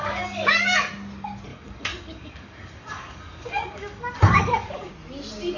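Several women chattering and squealing excitedly over one another in a small room, with a brief low bump about four and a half seconds in.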